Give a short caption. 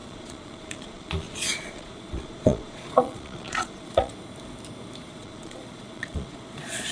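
Silicone spatula stirring and pressing thick choux dough in an enamel saucepan: faint, scattered soft squishes and taps against the pan.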